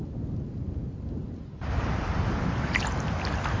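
Thunderstorm sound bed: a steady low rumble of thunder, joined about two seconds in by a brighter hiss of heavy rain.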